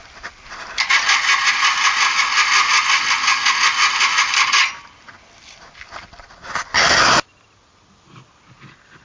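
Drive motor of a homemade earth-auger rig running for about four seconds with a high-pitched, fast-pulsing whir as it turns a 200 mm auger into clay soil. A short, very loud rumbling noise follows about six and a half seconds in.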